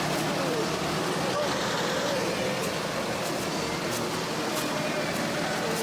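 Daihatsu Feroza 4x4 engine idling steadily, with faint voices in the background.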